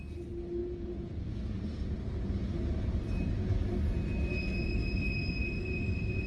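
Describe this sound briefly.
Freight train cars (tank cars and boxcars) rolling past on steel wheels, a steady low rumble of wheels on rail.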